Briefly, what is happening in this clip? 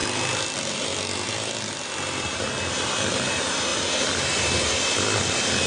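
Electric hand mixer running steadily, its beaters whipping a thick cream cheese and pudding mixture in a bowl, with a steady high whine from the motor.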